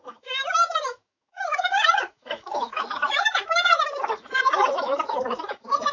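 A person whining and whimpering without words, high-pitched with a wavering pitch, in long unbroken stretches after a short first cry.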